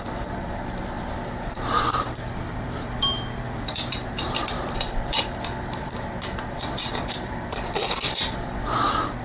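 Light clicks and clinks of small hardware being handled, with a few short rustling scrapes and one brief high ring about a third of the way in; the loudest cluster of clicks comes near the end.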